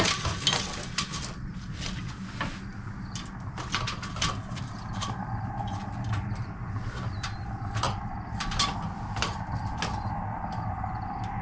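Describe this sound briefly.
Horizontal window-blind slats clicking and rattling as fingers push them apart.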